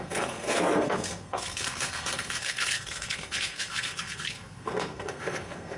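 Scratchy, crackly rustling of masking tape being peeled off a plastic cutting mat, with hands handling the mat; it goes on for about four seconds, then dies down to a single short rustle.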